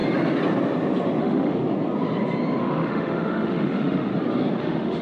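Steel roller coaster train running along its track, a loud steady rumble.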